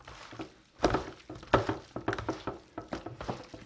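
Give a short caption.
Gloved hands squelching and slapping oil- and spice-coated raw chicken breasts while mixing them in a roasting tray.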